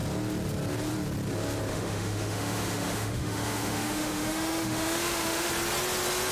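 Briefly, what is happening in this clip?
Dirt-track stock car's engine at racing speed, heard from inside the cockpit over a steady rush of noise.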